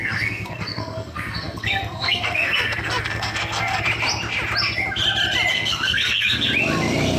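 Caged Chinese hwamei (laughingthrushes) calling and singing in quick, varied chirps and whistled notes.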